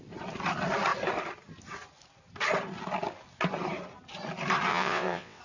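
A long metal ladle scrapes and churns through diced potatoes in a large aluminium pot, in three long stirring strokes with short pauses between them.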